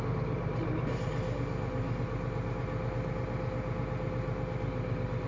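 Solaris Urbino 12 city bus running while it drives, heard from inside the passenger cabin: a steady low drone with a steady whine above it.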